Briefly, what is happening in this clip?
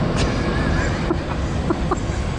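Steady low rush of water pouring over the dam.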